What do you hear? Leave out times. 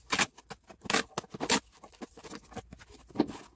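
Cardboard box being handled and taped by hand: irregular sharp crackles, taps and rustles of cardboard.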